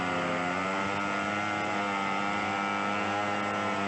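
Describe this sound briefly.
Stihl two-stroke chainsaw running loud and continuously while cutting an old mango limb into firewood rounds.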